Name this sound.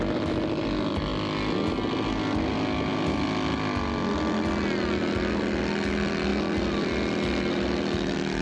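motorcycle engine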